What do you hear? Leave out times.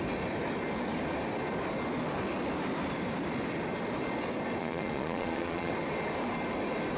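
Freight cars of a mixed manifest train (tank cars, boxcars and covered hoppers) rolling past close by at steady speed: a continuous rumble and clatter of steel wheels on the rails, with a faint high squeal from the wheels on the curve.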